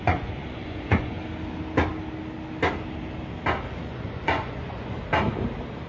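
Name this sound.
knocking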